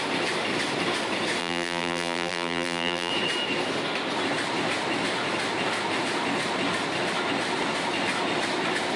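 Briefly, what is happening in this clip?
HSLJ-450X2 high-speed bag-on-roll vegetable bag making machine running at production speed: a loud, steady, rapid mechanical clatter.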